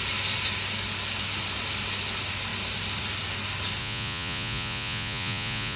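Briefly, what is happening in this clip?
Eggplant and bitter gourd sizzling in a wok over a gas flame, a steady hiss over a low steady hum.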